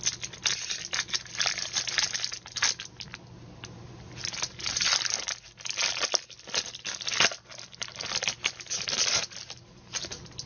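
Crinkling and tearing of a Yu-Gi-Oh! Fusion Enforcers booster pack's foil wrapper as it is torn open and handled, in repeated bursts that die away near the end.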